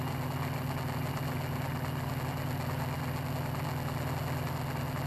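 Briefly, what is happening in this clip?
Tarot 680 Pro hexacopter's electric motors and propellers giving a steady, even hum, picked up by the camera mounted on the drone.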